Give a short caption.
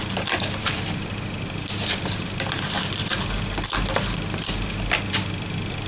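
Card stock and a strip of foam adhesive dimensionals being handled on a craft mat: scattered rustling, crinkling and small clicks.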